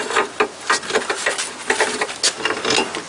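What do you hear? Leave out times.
Ratchet wrench clicking in repeated quick runs, stroke after stroke, as a bolt holding the front ball joint to the lower control arm is backed out.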